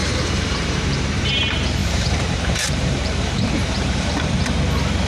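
Steady low engine and road rumble of a car heard from inside its cabin while driving slowly. There is a brief high ringing tone about one and a half seconds in, a single sharp noise about three seconds in, and a few lighter clicks after it.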